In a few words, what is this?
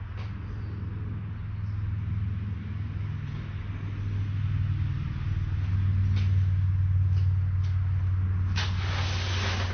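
engine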